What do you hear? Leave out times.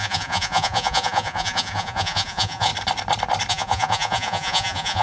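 A coin scraping the coating off a scratch-off lottery ticket in rapid back-and-forth strokes.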